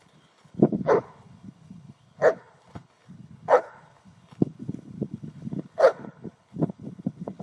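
Black Russian terrier barking four times, single barks a second or more apart, over a low rustling crackle.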